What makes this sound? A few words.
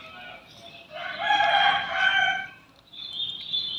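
rooster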